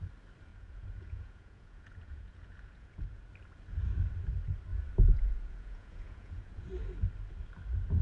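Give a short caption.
Water splashing and lapping around a sea kayak as it is paddled over calm water.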